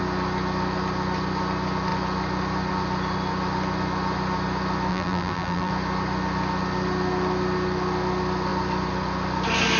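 Circle sawmill running with a steady mechanical drone from its drive and spinning blade. About nine and a half seconds in, the sound suddenly turns brighter and noisier.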